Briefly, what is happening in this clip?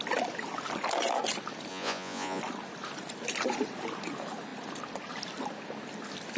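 Paddle strokes in calm sea water from a stand-up paddleboard.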